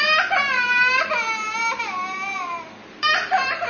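A toddler crying in long, high-pitched wails, one after another, each sliding down in pitch, with a short break about three seconds in before the crying starts again.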